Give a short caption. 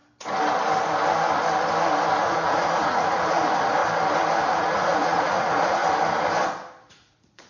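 6-volt starter motor cranking a rebuilt Ford flathead V8-60 engine.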